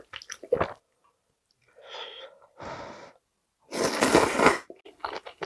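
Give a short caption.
A person eating glass noodles and beef in soup: wet chewing and mouth clicks.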